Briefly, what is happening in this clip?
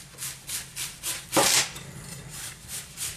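A steel cleaver shredding cabbage against a wooden cutting board.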